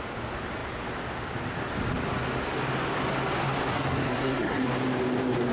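A motor vehicle's engine hum coming in about two seconds in and growing louder as it approaches, over a steady background hiss of outdoor traffic noise.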